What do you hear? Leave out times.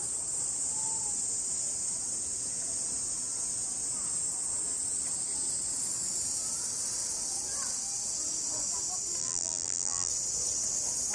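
A loud, steady, high-pitched drone of cicadas singing in the trees, with faint distant voices beneath it.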